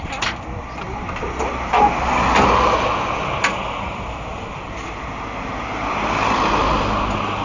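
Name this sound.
bungee equipment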